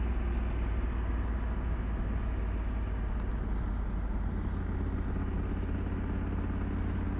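2022 Honda Africa Twin DCT's parallel-twin engine running steadily at low road speed on sealed road, a continuous low rumble mixed with road and wind noise.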